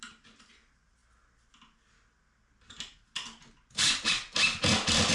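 Cordless drill driving a screw through a plastic pipe strap into a plywood wall, run in several short loud bursts from about three and a half seconds in, after a few faint handling clicks.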